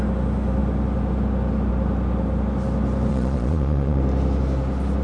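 Scania truck's diesel engine running steadily under way, heard from inside the cab as a low, even hum.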